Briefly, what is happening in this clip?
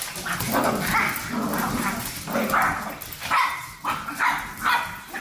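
Japanese Chin dogs barking at each other while play-fighting.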